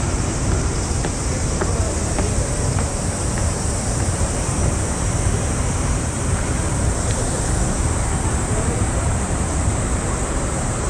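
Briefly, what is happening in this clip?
Steady high insect drone, with a low rumble underneath.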